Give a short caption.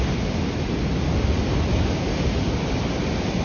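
Rough sea surf.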